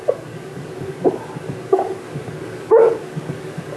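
Dry-erase marker squeaking on a whiteboard as letters are written: a handful of short squeaks, the loudest about three seconds in.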